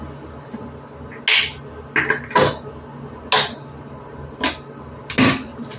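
Six sharp smacks at irregular spacing over about four seconds, the first and last the loudest, over a faint steady hum.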